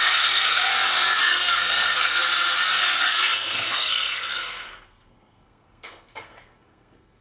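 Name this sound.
circular saw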